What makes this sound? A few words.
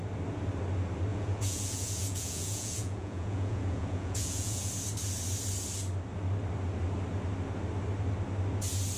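spray gun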